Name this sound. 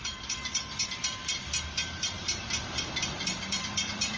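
crossing bell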